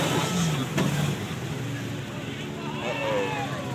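Lifted pickup truck's engine running steadily as it drives through a mud pit, with one sharp knock about a second in.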